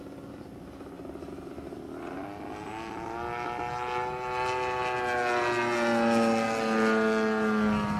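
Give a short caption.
Radio-controlled model airplane's small engine and propeller droning overhead, its pitch shifting as it passes.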